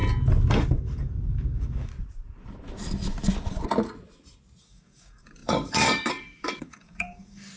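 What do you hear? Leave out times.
Metal clinks, taps and scrapes of steel jet-engine parts being handled and fitted together: a screwdriver working a hose clamp and the combustor casing knocking into place.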